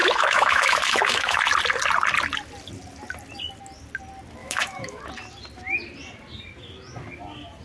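A plastic toy panda dunked into a basin of muddy water, splashing loudly for about two and a half seconds. A sharp click comes near the middle, then faint bird chirps.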